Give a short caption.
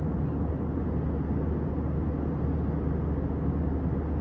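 Steady in-flight cabin noise of an Airbus A320: an even rumble of engines and airflow, strongest in the low range and unchanging throughout.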